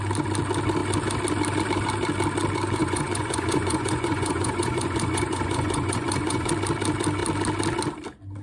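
Vintage electric Singer sewing machine running and stitching fast, its needle strokes coming in a quick, even rhythm over the motor's hum. The stitching stops about seven and a half seconds in, and the motor hum returns on its own for about a second.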